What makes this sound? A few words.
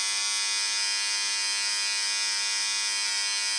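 electric toothbrush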